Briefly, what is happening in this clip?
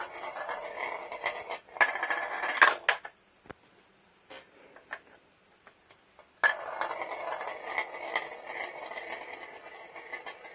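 Plastic ball-run toy (Thrill Bomb) running in three spells: a steady mechanical whir with small balls clicking along its plastic tracks.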